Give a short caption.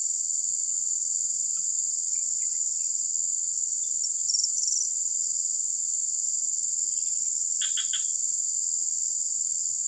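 A steady high-pitched chorus of insects chirring.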